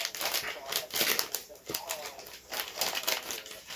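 Plastic shipping bag crinkling in quick, irregular rustles as it is handled and cut open with a blade.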